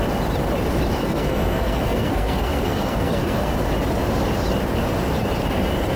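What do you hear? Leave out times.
Steady outdoor background noise with faint, repeated chirps of small birds.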